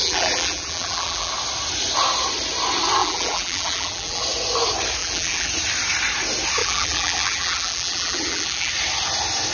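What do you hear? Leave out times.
Water jetting from a garden-hose spray nozzle onto muddy toy cars and splattering off them: a steady hiss with uneven spattering surges.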